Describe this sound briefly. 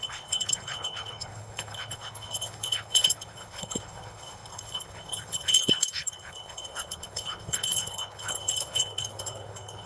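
Repeated light metallic jingling and clinking of dog collar tags and harness hardware as harnessed dogs move about and shake, over a steady high tone.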